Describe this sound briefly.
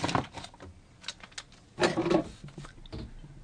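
Rustling and handling noises as a chocolate bar is brought out and held up.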